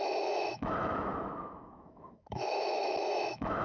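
Heavy breathing, twice: each breath is a loud intake of about a second followed by a longer exhale that fades away.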